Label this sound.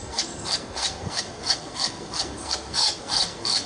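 woodpecker chick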